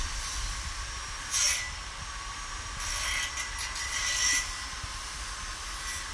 Distant Angle Grinder
A neighbour using an angle grinder for home renovations
garden, angle, hobby, site, construction, constructing, distant, grinder, building, drilling, tools, work, power, renovation, builder, tool, home